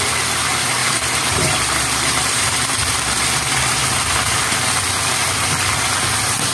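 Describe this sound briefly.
Stuffed squid sizzling steadily in hot oil in a pan, over a low hum.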